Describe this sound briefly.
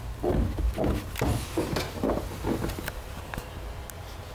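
A puppy's paws scratching and scuffing at a rug, as dogs do when digging to make a bed. The scratching comes in several quick bursts of a few strokes each, with short pauses between them.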